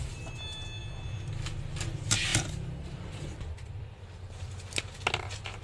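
Small tools and a marker pen being handled on a silicone repair mat: scattered clicks and taps and a brief rustle, over a low steady hum. A short high beep sounds about half a second in.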